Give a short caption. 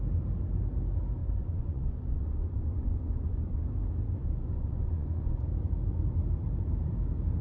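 Steady low rumble of road and engine noise inside a car's cabin cruising at motorway speed.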